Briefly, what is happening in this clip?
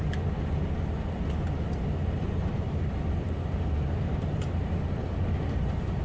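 Steady low rumble of a Mercedes Actros truck heard from inside its cab while cruising, engine drone and tyre noise blended with no change in pace.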